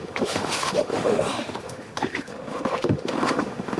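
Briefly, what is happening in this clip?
Irregular knocks and scuffs of a man clambering from a yacht's stern down into an inflatable dinghy alongside.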